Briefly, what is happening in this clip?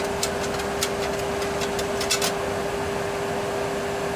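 Steady cockpit background of a Boeing 737 Classic flight simulator: a constant hum over an even rush of air noise. About half a dozen sharp, isolated clicks come through it from the pilots working switches and knobs on the panel.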